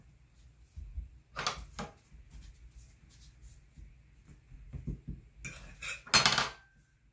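A metal fork clinking and scraping on a granite countertop while dough is cut. There are a couple of light clinks about one and a half seconds in, then a louder clatter a little past six seconds with a short metallic ring.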